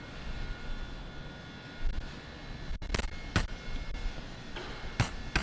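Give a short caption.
Hammer blows on a steel punch held upright in the top of a wooden hand-plane body.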